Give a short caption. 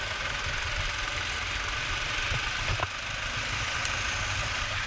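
Go-kart engine at racing speed, its note rising and falling as the kart accelerates and slows, with heavy wind rumble on the onboard microphone.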